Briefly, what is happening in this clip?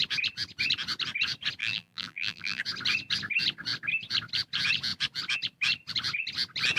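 Sooty-headed bulbuls and ruby-throated bulbuls calling together in a dense, unbroken run of short repeated chattering chirps: a bulbul lure call used to draw wild birds in.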